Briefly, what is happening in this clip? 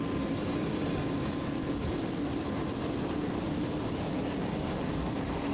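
Turbine aircraft engines running at ground idle on the ramp as a single-engine turboprop taxis in: a loud, even roar with a steady whine.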